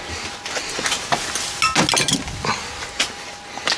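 A few short metallic clinks and knocks, the loudest pair about two seconds in, from handling a just-removed microwave oven transformer.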